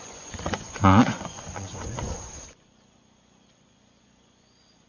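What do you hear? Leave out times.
Insects droning in a steady, high-pitched chorus, with scattered light clicks and knocks.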